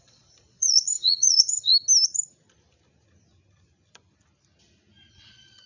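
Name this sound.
tit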